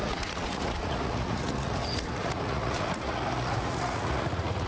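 A motor vehicle's engine running steadily, with a constant low hum under an even rumble and no distinct events.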